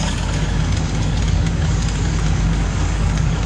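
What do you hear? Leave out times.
Steady engine rumble and road noise from a vehicle moving slowly along a street.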